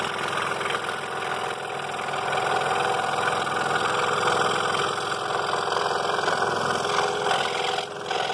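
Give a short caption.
Scroll saw running steadily with its blade cutting into a wooden board along a pattern line, working in and backing out of narrow cuts.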